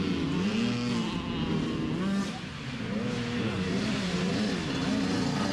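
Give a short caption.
Youth dirt bike engines revving up and down repeatedly as several bikes ride past one after another, their pitch rising and falling with the throttle.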